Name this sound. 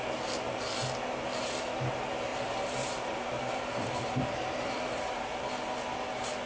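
safety razor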